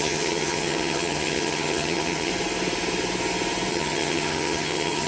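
Metal lathe running steadily at low speed, its motor and chuck turning without a change.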